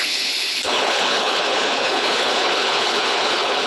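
Fire-Maple canister gas stove being lit: gas hissing from the opened valve, a sharp ignition click about a second in, then the burner catching and running with a steady rushing noise.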